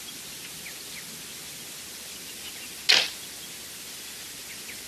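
A 40-pound Toelke Whip custom longbow shot once about three seconds in: a single sharp crack of the string as the arrow is loosed, dying away within a moment.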